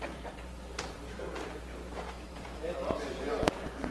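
Room tone of a large hall through an open microphone: a steady low hum under faint murmured voices, with a small click about a second in and a sharper click near the end.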